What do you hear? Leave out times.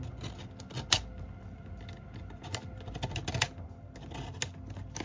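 Small scissors snipping through cardboard tabs, with cardboard rustling and creaking as it is handled.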